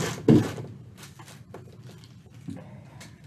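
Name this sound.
plastic bag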